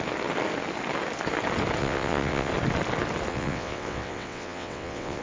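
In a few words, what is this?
rain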